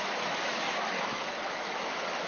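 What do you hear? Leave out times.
Ride-on, coal-fired live-steam scale Atlantic locomotive and its train running steadily along the track at speed: a continuous, even rushing noise of the moving train, with no separate beats standing out.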